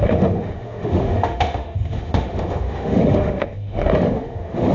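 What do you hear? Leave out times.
Skateboard wheels rolling back and forth on a wooden mini ramp. The rumble swells and fades with each pass, and there are sharp clacks now and then.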